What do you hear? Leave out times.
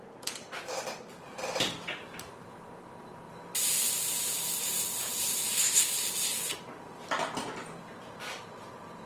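Stiff brush scrubbing rapidly back and forth over a Clementoni Clempad tablet's circuit board, cleaning it around a freshly soldered micro-USB charging connector.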